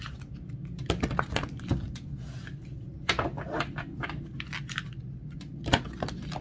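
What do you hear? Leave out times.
Tarot cards being handled and shuffled: irregular soft snaps and rustles, a few sharper than the rest.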